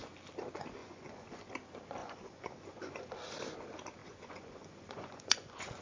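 Close-up chewing of a pizza slice: a steady run of small wet mouth sounds and light crunches of crust. Near the end comes one much louder, sharp crunch as a fresh bite is taken.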